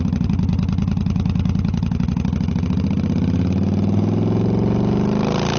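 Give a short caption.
Yamaha V Star 1300 V-twin with loud drag pipes.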